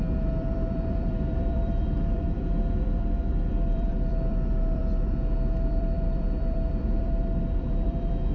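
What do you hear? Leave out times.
Airliner cabin noise on the descent to landing: a steady low roar of engines and airflow with a constant hum riding on top.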